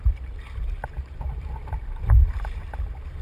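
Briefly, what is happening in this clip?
Water lapping and slapping against the plastic hull of a Hobie fishing kayak over a constant low rumble, with scattered knocks.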